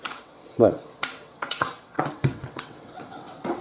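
A metal spoon scraping and knocking inside the metal bowl of an electric coffee grinder, clearing out ground dried salt cod: a string of short clicks and scrapes at uneven intervals.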